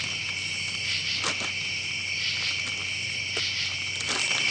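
A steady, high-pitched chorus of night insects trilling without a break, with a few brief clicks and crinkles from a plastic zip-top bag being opened and handled.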